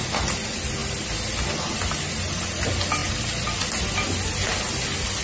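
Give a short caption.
Mushrooms sizzling steadily in butter in a nonstick frying pan while grated mozzarella is tipped in and spread with a plastic slotted spatula, with a few light taps and scrapes.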